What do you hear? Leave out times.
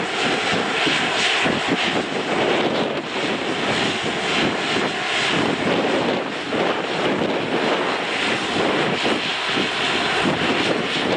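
Airbus A330-243F freighter's Rolls-Royce Trent 700 jet engines running at taxi power: a steady, loud jet whine and rush.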